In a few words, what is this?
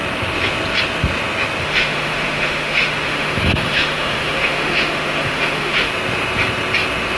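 ticking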